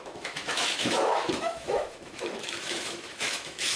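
Wrapping paper and a gift box rustling and crinkling in repeated short bursts as they are tugged and handled, with a few brief strained vocal sounds from the person straining to get the box open.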